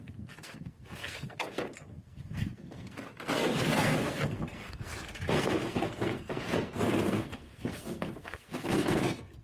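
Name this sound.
handling noise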